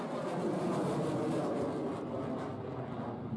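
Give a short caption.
The jet noise of a twin-engine F/A-18 Super Hornet manoeuvring overhead.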